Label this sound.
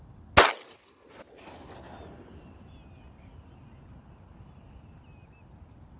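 shotgun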